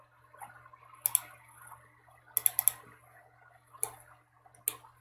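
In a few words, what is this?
computer mouse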